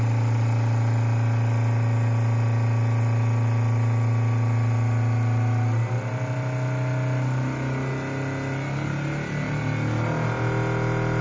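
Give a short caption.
CNC wood lathe running, its motors humming steadily as a cutter and a spinning flap sanding wheel work a turning wooden spindle.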